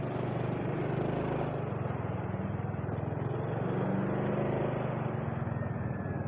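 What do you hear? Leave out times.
Motor scooter running while riding in traffic, with wind rushing over the microphone.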